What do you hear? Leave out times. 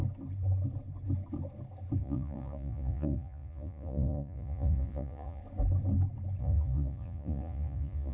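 Water rushing and splashing along the hull of an outrigger sailing canoe under way, with wind buffeting the microphone in uneven gusts.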